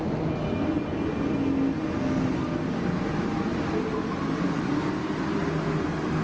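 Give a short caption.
Alstom NS-16 rubber-tyred metro train pulling away from the platform, a steady running noise with a low motor hum.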